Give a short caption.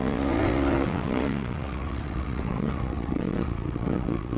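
Dirt bike engine revving up and down as the bike is ridden along a rough trail. The revs climb and fall repeatedly.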